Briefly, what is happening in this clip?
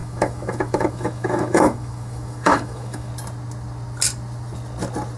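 Scattered clicks and light knocks of sheet-metal and plastic parts as a JVC car stereo's CD mechanism is pried apart by hand.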